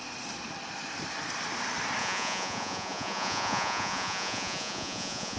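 John Deere 8345R tractor pulling a grain trailer drives past close by. Its engine and running noise build to a peak about two and a half to three and a half seconds in, then ease slightly.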